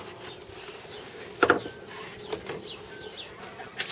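Handling noise as fishing rods with reels are lifted and moved, with one short knock a little before halfway through. Faint high chirps sound near the end.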